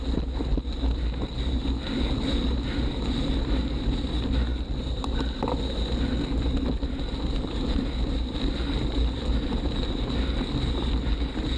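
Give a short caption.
Steady rumble of wind and handling noise on an action camera's microphone as a mountain bike climbs a steep gravel track at low speed, with scattered knocks and rattles from the rough ground.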